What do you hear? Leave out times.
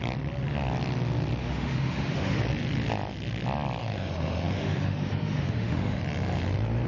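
Motocross bike engines revving hard on the track, the pitch rising and falling as the bikes take the jumps.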